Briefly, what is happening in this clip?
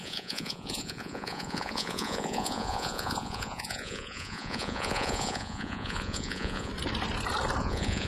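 Riding noise from a hardtail mountain bike on a leaf-covered dirt trail: tyres running over dry leaf litter and roots.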